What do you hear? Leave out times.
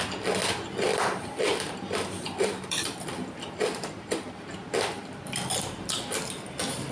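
Close-up eating sounds of nasi pecel with cucumber and a crisp cracker being chewed and crunched.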